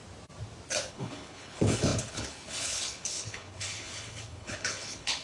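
A few light clicks and taps, the sharpest about one and a half seconds in, with brief rustling, as stamping supplies are handled: a clear stamp is taken off its sheet and readied for inking.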